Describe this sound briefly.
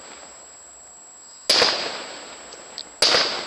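Aerial fireworks display.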